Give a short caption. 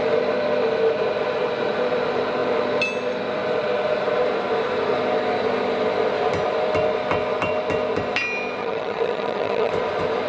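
Blacksmith's hammer striking hot iron on an anvil while forging a nail.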